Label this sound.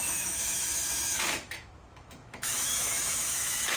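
impact wrench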